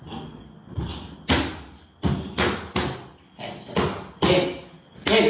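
An uneven run of about seven loud thuds and slaps over a few seconds, the hits coming closest together in the middle.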